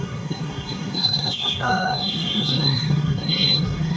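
Alfa three-wheeler auto-rickshaw running along the road, its engine hum and road noise heard from inside the open-sided passenger compartment. A sharp click comes about halfway through, followed by a brief call.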